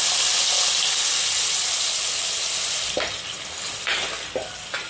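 Hot oil sizzling as ground masala paste is poured onto frying onions in a black cooking pot, the hiss fading over about three seconds. Then a steel ladle stirs the paste, with a few sharp knocks against the pot.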